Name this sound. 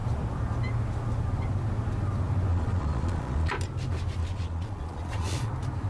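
wood lathe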